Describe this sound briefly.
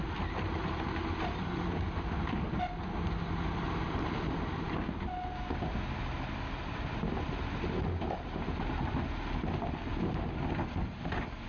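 Crane Carrier rear-loader garbage truck's diesel engine running steadily while the Heil body's cart tippers lift and dump plastic trash carts into the hopper.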